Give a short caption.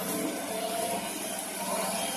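Motor scooter engine running steadily as it rides through floodwater on a flooded street.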